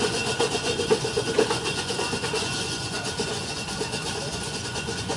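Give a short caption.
Steady street noise: an engine-like rumble under a constant hiss.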